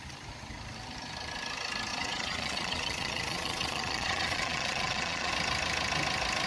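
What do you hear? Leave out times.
Opel 1.3 CDTI A13DTE four-cylinder turbodiesel idling with the usual diesel clatter.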